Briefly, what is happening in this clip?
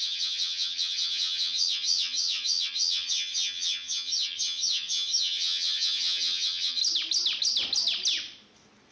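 Domestic canary singing a long rolling trill of rapid, high repeated notes.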